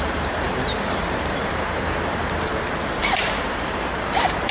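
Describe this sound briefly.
Scattered single sharp cracks of airsoft guns firing, about six, unevenly spaced.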